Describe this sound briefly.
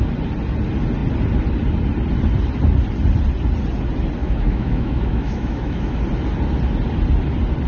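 Road noise inside a moving car's cabin: a steady low rumble of tyres and engine at highway speed, swelling a little louder a couple of times.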